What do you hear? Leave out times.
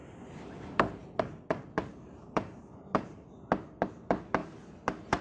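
Chalk writing on a blackboard.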